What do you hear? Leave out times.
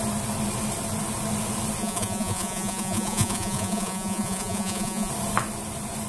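Kitchen food-preparation sounds: scattered clicks and clinks of utensils against dishes, over a steady hum.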